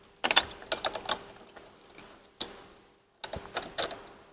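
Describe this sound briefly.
Stainless steel sanitary tri-clamp fittings being handled and fitted: irregular metallic clicks and clinks as a hinged clamp and gasket are closed around a check valve on a drum pump's outlet and the clamp's wing nut is turned.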